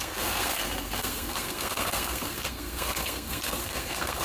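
Newspaper packing paper rustling and crinkling as it is pulled apart by hand to unwrap a stone bookend, in irregular crackles.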